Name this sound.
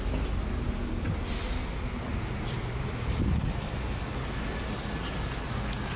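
water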